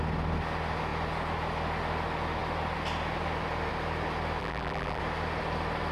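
Diesel multiple unit standing with its engine idling, a steady low hum that drops slightly about half a second in.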